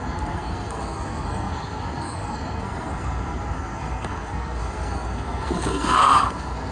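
Steady outdoor background noise with a low rumble. About six seconds in, a short, louder high-pitched sound lasting about half a second.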